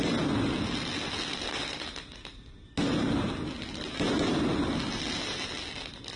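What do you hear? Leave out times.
Aerial firework shells bursting overhead: four sudden booms.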